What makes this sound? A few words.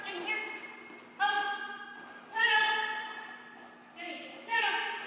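dog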